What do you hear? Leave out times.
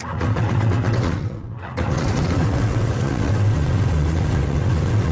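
KFA Bushbaby light aircraft's engine being started with choke on a cold engine.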